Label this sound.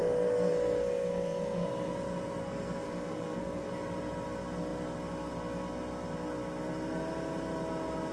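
fan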